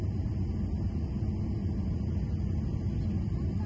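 Steady low rumble inside a jet airliner's cabin on approach: engine and airflow noise heard from a seat over the wing, with the flaps down.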